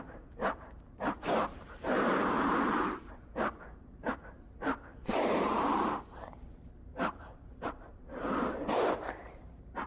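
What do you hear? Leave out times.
Gila monster hissing.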